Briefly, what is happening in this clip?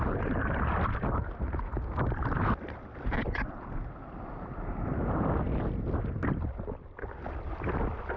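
Wind buffeting an action camera's microphone over rushing water and splashes while surfing, a loud, continuous rumble with short dips and a few sharp splashes.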